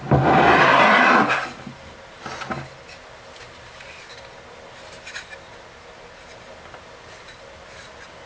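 A sharp knock and a second smaller knock, then about a second of rough rubbing that swells and stops abruptly, followed by a few faint clicks: an old rusty club hammer head being handled against a plywood board.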